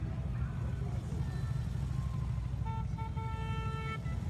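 Motorcycle engines rumbling steadily. About three seconds in, a horn sounds two short beeps, then a longer one.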